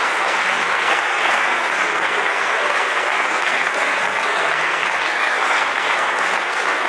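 Audience clapping steadily after a player is introduced on stage.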